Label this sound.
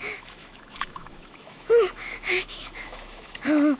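duck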